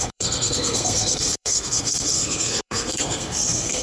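Coloured pencil scratching across paper in quick, repeated shading strokes, broken by short dead gaps about once a second.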